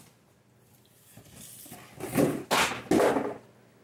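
A box knocked off onto the floor: a brief knock, then a rustle and three loud clattering crashes in quick succession.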